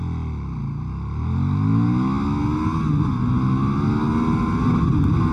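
2016 KTM Super Duke R's V-twin engine under hard acceleration, its pitch climbing through the revs and dropping back briefly at each upshift.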